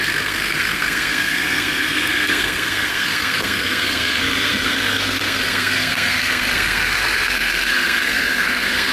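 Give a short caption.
Motor and gears of an H0-scale model tram running along the track make a steady whine whose pitch drifts slightly, with a low hum under it. It grows gradually louder, and a few faint clicks come from the wheels on the track.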